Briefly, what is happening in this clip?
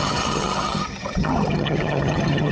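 Scuba diver breathing through a regulator underwater: a hiss of inhaled air through the demand valve alternates with the louder bubbling rumble of exhaled air, about two full breaths.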